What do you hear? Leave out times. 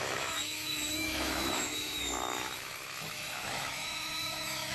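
Kasama Srimok radio-controlled model helicopter spooling up.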